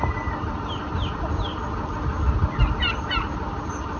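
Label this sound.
chicken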